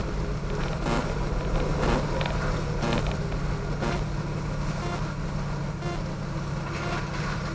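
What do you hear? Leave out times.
Jeep engine running low and steady at crawling speed over a rocky trail, with scattered knocks and clunks.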